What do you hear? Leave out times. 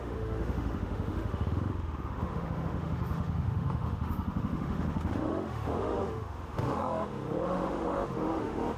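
Honda CRF 250F trail bike's single-cylinder four-stroke engine revving up and down under load on a steep, rutted forest trail climb, with the clatter of the bike over rough ground.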